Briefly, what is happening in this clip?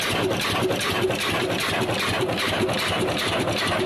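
22 HP old desi black diesel engine running steadily with a fast, even clatter.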